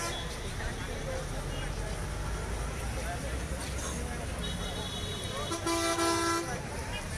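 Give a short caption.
Busy road traffic with vehicle horns honking.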